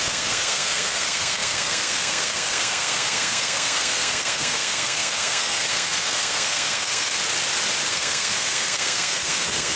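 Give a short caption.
Water cascading over a weir: a loud, steady, hissing rush with no breaks.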